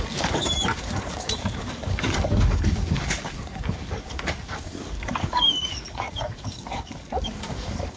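Puppies gnawing and pawing at a hard plastic lid, with scattered clicks, scrapes and knocks. Two short high whimpers come about half a second in and about five and a half seconds in.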